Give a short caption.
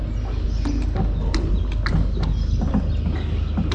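Water lapping and slapping against the side of a small boat in light chop.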